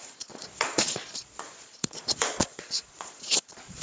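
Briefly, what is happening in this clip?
Practice swings with a golf rope trainer: irregular swishes, rustles and scuffs of clothing and shoes on a turf hitting mat, with many short clicks.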